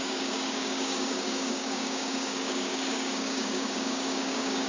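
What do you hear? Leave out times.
Gravity-feed spray gun hissing as it sprays paint, the hiss stopping and restarting several times between passes, over a steady low hum.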